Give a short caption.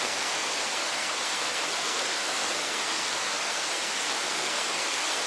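Steady, even hiss of water in a wet rocky gorge, from rain and trickling water, with no distinct splashes.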